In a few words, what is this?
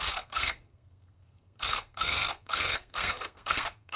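tufting gun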